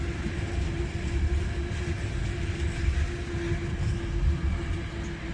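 Freight train of tank wagons passing close by, with a steady low rumble of wheels on the rails and the steady note of the diesel locomotive as it comes past.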